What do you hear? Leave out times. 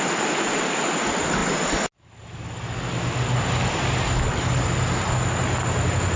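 Steady high-pitched insect buzz over an even hiss.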